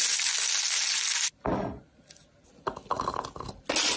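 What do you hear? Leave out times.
Cooking sounds: scattered taps, clicks and clinks of utensils and food being handled.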